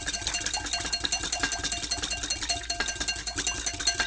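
Wire whisk beating an oil, lime and honey dressing in a glass bowl to emulsify it: a fast, even run of metal clicks against the glass, with a faint ringing from the bowl.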